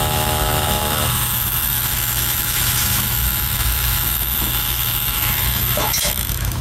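Electric tattoo machine buzzing steadily. About a second in its lower hum drops away, and near the end there is a short knock before the buzz stops.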